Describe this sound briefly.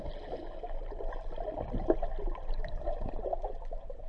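Muffled underwater noise picked up by a submerged action camera: water rushing and gurgling with bubbles.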